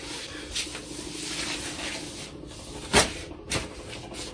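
Foam-wrapped monitor panel being lifted out of its cardboard box, the wrapping and cardboard rustling and scraping, with two sharp knocks about three and three and a half seconds in, the first the loudest.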